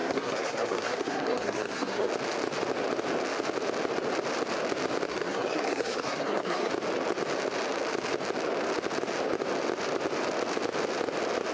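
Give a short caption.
Fireworks cakes firing a dense, continuous string of shots and star bursts with crackle.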